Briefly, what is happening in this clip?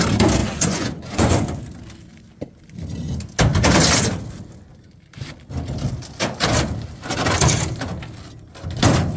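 Hollow concrete blocks being handled.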